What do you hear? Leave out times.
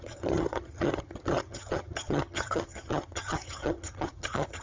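Crushed ice being bitten and chewed close to a clip-on microphone.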